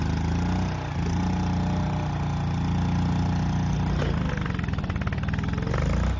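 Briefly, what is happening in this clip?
Small engine of a tracked mini stand-on skid steer running.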